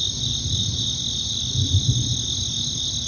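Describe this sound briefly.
Long, low rumbling of thunder that swells and fades several times, over a steady high drone of chirping insects.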